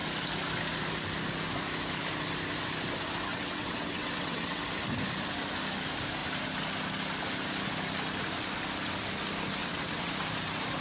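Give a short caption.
Water from a rock fountain splashing steadily into its pond, over a steady low hum, with two faint knocks.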